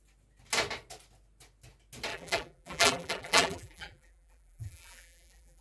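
Baking paper crinkling and rustling in a quick run of bursts as a hand presses a round of dough flat on a paper-lined tray. A single soft knock with a brief brushing sound follows near the end.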